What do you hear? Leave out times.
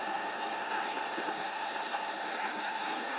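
Miniature steam plant running with a steady hiss, from the Saito boiler and the PMR oscillating V-twin steam engine at speed.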